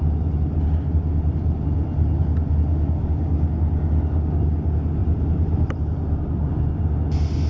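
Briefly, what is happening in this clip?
Freight train cars rolling past on the rails with a loud, steady low rumble.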